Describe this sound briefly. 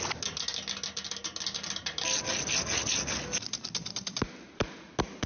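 A hand scratching and rubbing gravel close to a microphone.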